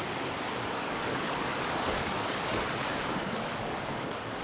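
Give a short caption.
Whitewater rapids rushing loudly around a kayak, heard close up from the boat, with brief splashes from the paddle strokes.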